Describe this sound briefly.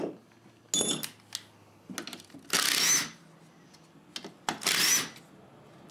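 Cordless power driver with a socket running in several short bursts, backing out the 10 mm bolts that hold an electric cooling fan motor to its plastic fan frame, with small clicks of the socket and bolts in between.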